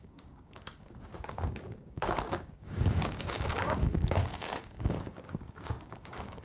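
Crinkling and rustling of packaging being handled, in irregular crackles that start faint, grow loudest in the middle and thin out near the end.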